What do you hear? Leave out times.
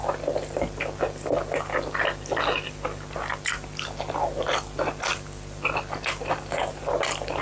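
Close-miked chewing and mouth sounds of a person eating fried fish and rice by hand.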